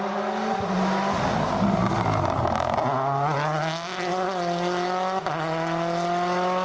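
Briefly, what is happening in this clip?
Rally car engines at full throttle as two cars pass one after the other, each accelerating hard through the gears. Engine pitch climbs and drops back at every upshift.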